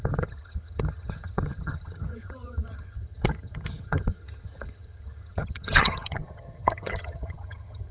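Lake water splashing and lapping against a camera held at the surface by a swimmer, with irregular knocks and splashes, the loudest about five and a half seconds in.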